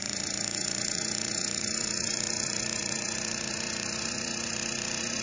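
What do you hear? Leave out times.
Miniature brass steam engine running on compressed air at about 3 to 6 psi.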